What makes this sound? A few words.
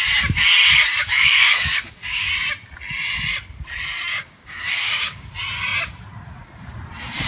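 bird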